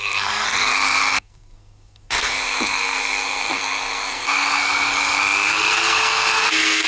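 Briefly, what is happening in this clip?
A toy's small electric motor on a high-voltage supply whining.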